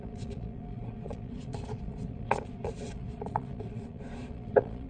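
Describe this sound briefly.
Chef's knife cutting carrot on a plastic cutting board: irregular sharp knocks of the blade meeting the board, with softer scraping and shuffling as the carrot pieces are moved.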